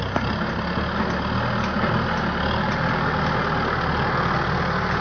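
Kubota M6040 SU tractor's diesel engine running steadily under load as it pulls a disc plough through overgrown grass.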